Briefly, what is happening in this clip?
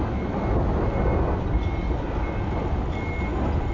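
Semi-trailer truck backing slowly: its reverse alarm beeps at a steady, even rhythm over the low running of the diesel engine, with a few short knocks in the later part.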